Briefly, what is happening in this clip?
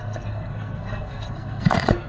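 Irregular clicks, knocks and scrapes of hand tools and small parts being handled on a backpack blower's engine housing and wiring, over a steady low hum.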